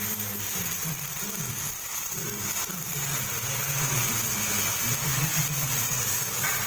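Steady machinery hum in a metal workshop, with a constant high whine over a low, wavering drone.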